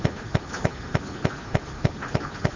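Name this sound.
ticking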